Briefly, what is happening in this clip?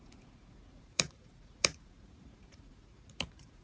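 Craft knife cutting small chips from a hard, dried avocado seed: sparse, irregular sharp clicks, about ten in all.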